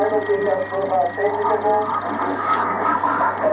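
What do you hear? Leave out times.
A man's voice talking over an amateur-radio receiver's loudspeaker, sounding thin and narrow as radio voice does, over a steady low hum.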